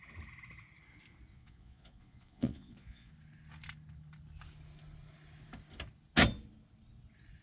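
Two sharp metal knocks about four seconds apart, the second the louder, with a few faint clicks between, as a new front wheel hub is fitted into a car's steering knuckle.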